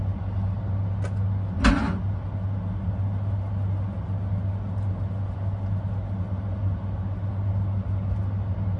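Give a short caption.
Cooking sounds at a stovetop skillet of potatoes being seasoned and stirred.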